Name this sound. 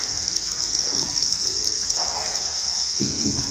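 paddle boat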